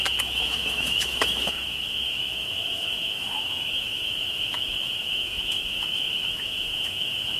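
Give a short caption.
A chorus of frogs calling as one steady, high, shrill sound.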